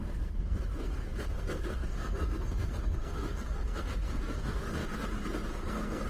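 Bus driving on a highway: steady engine and road rumble with rattling noise, easing slightly in level toward the end.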